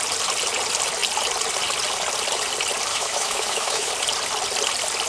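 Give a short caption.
Shallow river babbling: a steady, even rush of flowing water.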